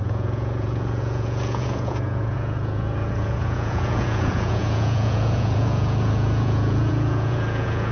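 Side-by-side UTV's engine running steadily while driving, heard from the seat: a low, even drone that grows a little louder about halfway through.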